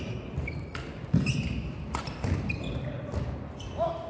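Badminton play: sharp racket hits on a shuttlecock about once a second, with shoes squeaking briefly on the court floor and low footfall thumps.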